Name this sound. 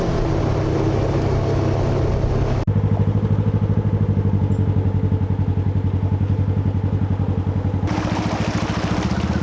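UTV engine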